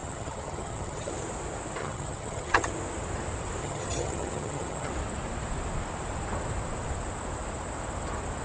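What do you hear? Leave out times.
Crickets' steady high-pitched trill.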